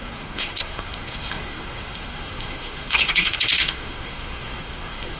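Computer keyboard being typed on: a quick run of about ten keystrokes a little past halfway, after a few single clicks.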